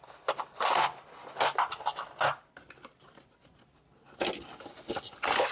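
Unpacking noise: paper and a plastic foam tray being handled, with a few short crinkles and knocks in the first couple of seconds, a pause, then about a second of paper rustling near the end.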